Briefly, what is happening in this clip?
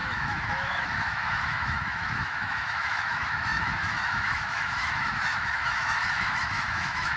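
A huge flock of snow geese calling all at once as it takes off and wheels overhead, a dense, unbroken din of high honks.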